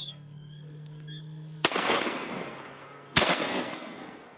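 Three shotgun shots about a second and a half apart, the last right at the end, each loud crack followed by a long echo rolling away across the swamp.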